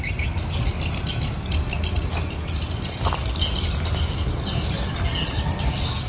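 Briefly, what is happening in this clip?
Outdoor ambience of birds chirping and insects chirring, over a low steady rumble, with a few short ticks.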